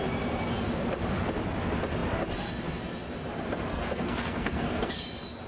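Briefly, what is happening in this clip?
Freight train of covered hopper cars rolling past close by.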